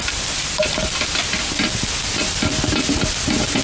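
Irregular sharp clicks and crackles over a steady noisy background, several a second and growing denser after the first second.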